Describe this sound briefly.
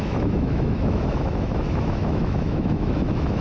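Wind buffeting the microphone as a steady, even rush of noise, heaviest in the low end, with no distinct events.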